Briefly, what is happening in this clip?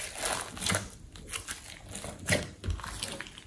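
Close-up handling of toys and slime.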